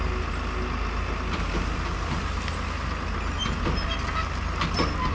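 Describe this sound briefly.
Caterpillar tracked excavator's diesel engine running steadily.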